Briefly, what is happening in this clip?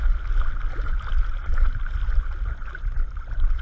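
Lake water sloshing and gurgling around a GoPro camera housing strapped to a Bernese mountain dog's back as she moves through the water. A heavy, muffled rumble of water runs throughout.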